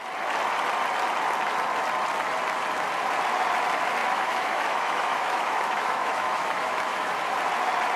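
Large audience applauding, fading in at the start, holding steady and fading out over the last second or so.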